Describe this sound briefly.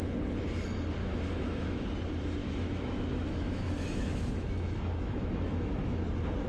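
Freight train rolling along the rails, heard from aboard a car: a steady, heavy low rumble.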